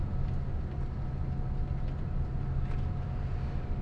Sound effects > Vehicles
250808 160437-2 PH Travelling in the front of a bus
Travelling in the front of a bus. (Take 3) I made this recording while sitting in the front of a bus, just behind the driver, travelling from Manila to Palico, in the Philippines. Here, the road is quite bumpy sometimes. So, one can hear the atmosphere in the vehicle, with the engine, the bumps of the road, the driver honking sometimes, as well as some people talking and/or eventually using their mobile phones to watch some videos or make some video calls (but nothing disturbing), and the doors of the bus opening and closing when someone comes in or exits. Recorded in August 2025 with a Zoom H5studio (built-in XY microphones). Fade in/out applied in Audacity.
Philippines, bus, transportation, open, field-recording, atmosphere, horn, engine, noise, bump, travel, close, jolt, lurch, ambience, trip, voices, doors, road, soundscape, motor, people, vehicle